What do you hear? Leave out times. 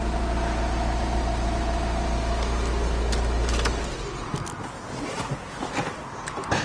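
Clicks and key rattles inside a Volkswagen Caravelle cab.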